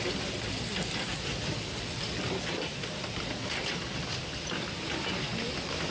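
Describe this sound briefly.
Miniature steam railway train running, its wheels clicking over the rail joints.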